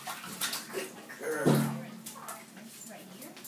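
A small dog whimpering while it is lifted wet out of a bathtub in a towel, with scattered knocks and scrabbling. A louder, low vocal sound comes a little under one and a half seconds in.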